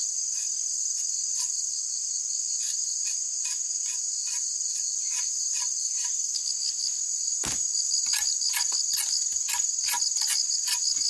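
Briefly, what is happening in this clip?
Insects shrilling steadily in a high, continuous drone.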